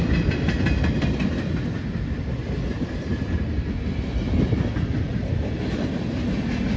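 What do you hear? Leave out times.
Freight train cars rolling past close by: a steady heavy rumble with the rhythmic clickety-clack of wheels passing over the rail joints.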